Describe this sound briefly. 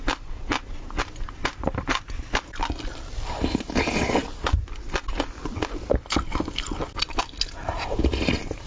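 Close-miked eating of a thick sesame and passion-fruit yogurt from a plastic tub: a steady run of small crackles and crunches from chewing the seeds. There are several longer slurping sips.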